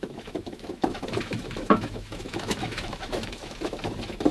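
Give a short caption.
Adana pigeons cooing inside a loft built into a van body, with scattered small clicks and shuffling.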